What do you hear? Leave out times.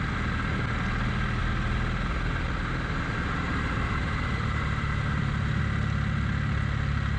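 A vehicle's engine running steadily on the move, with a constant hiss over the low engine drone.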